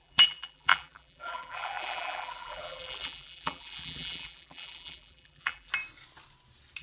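A rooster crows in the background, one call of about two seconds that drops in pitch at the end. Over it, a clear plastic bag rustles as paprika powder is shaken from it onto raw chicken wings, with a few sharp clicks and taps, the loudest soon after the start.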